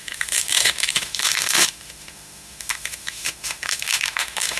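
Shiny foil trading-card pack wrapper crinkled and torn open by hand, in two spells of crackling with a pause of about a second between them.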